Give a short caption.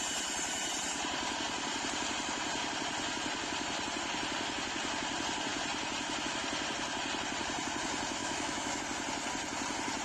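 Large belt-driven circular saw blade ripping a teak log lengthwise, powered by a stationary engine running steadily. The high sound of the cut changes several times as the blade works through the wood.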